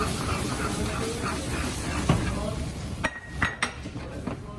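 Food sizzling in a hot stainless-steel frying pan as it is stirred, then a few sharp metal clinks of a utensil against the pan about three seconds in, one ringing briefly.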